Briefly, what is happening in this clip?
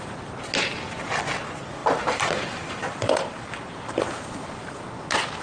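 Softball infield practice: a series of sharp cracks and smacks, about ten in all at uneven intervals, from a bat hitting ground balls and the softball popping into leather fielding gloves.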